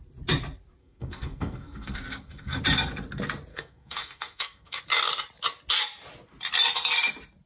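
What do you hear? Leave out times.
Irregular metal clinks, taps and scrapes of screws and a screwdriver against a shower faucet's trim plate as it is fitted and screwed onto the valve.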